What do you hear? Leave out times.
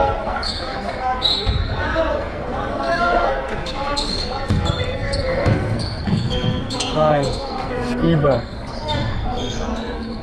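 A basketball being dribbled on a hardwood gym court, sharp repeated bounces echoing in a large gym, with players and coaches calling out.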